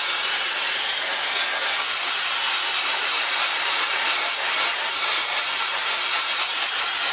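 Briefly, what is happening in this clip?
Large oxy-fuel heating torch hissing steadily as its flame heats a cast multi-groove pulley to swell it off its shaft.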